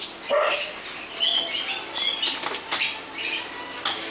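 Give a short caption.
Many caged canaries chirping and calling in short twittering notes.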